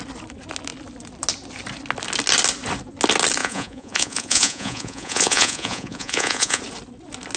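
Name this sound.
slime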